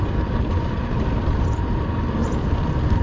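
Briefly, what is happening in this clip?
Wind buffeting a helmet-mounted camera's microphone with tyre and road noise from a bicycle riding at about 27 km/h: a steady low rumble with a faint steady whine.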